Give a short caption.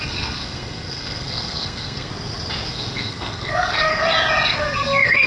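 Orange-headed thrush singing.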